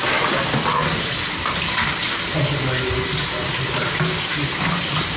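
Tap water running into a sink in a steady hiss, with scattered short knocks and clatter.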